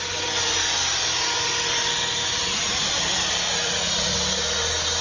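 Handheld electric plaster floating machine running steadily, its spinning disc rubbing over cement render with a continuous hiss.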